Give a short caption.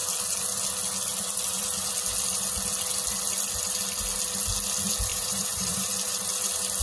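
Kitchen tap running steadily into a stainless steel sink, the stream splashing on the steel and over the drain, with a steady hum underneath.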